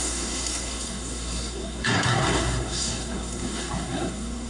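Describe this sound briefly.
Quesadilla frying in butter in a pan, a faint steady sizzle, with a few clatters of a spatula and pan.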